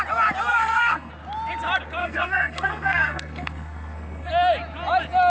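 Raised voices shouting across a playing field in several loud bursts, strongest near the start and again near the end, over a steady low hum.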